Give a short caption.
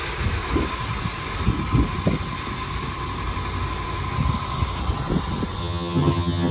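Range Rover engine idling steadily just after being started on freshly changed spark plugs.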